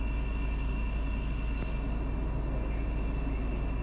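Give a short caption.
Keifuku Electric Railroad (Randen) tram running along the track.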